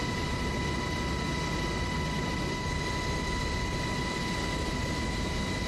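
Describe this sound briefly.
Twin-turbine engines of a Black Hawk military helicopter running on the ground: a steady high whine over a low rumble.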